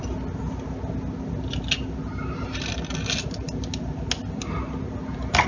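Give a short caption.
Small 3D-printed plastic parts being handled and pressed into place: scattered light clicks and scrapes.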